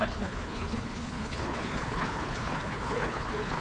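Steady low rumble of road traffic and idling vehicles in a covered airport pickup lane, with faint voices in the first moment.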